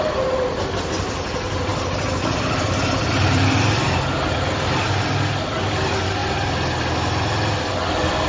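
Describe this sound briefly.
Motorcycle engine running at low riding speed inside a concrete parking garage, its note swelling a few times as the throttle opens, with several stretches of hiss over it.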